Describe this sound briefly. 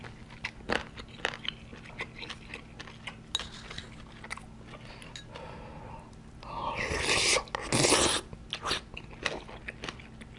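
Close-miked chewing of Korean beef and pork rice soup (gukbap), with wet mouth clicks throughout.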